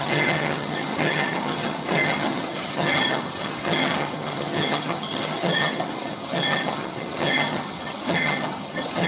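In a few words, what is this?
power press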